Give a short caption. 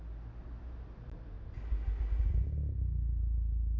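Exhaust of an Alfa Romeo 159 1750 TBi turbocharged four-cylinder, heard at the tailpipe. The exhaust has its mid silencer removed, a downpipe fitted and an aftermarket Vibrant resonator added.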